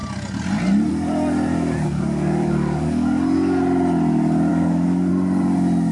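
Suzuki Samurai 4x4's engine revving hard under load as it climbs over dirt, its pitch rising steeply about half a second in and then swinging up and down with the throttle.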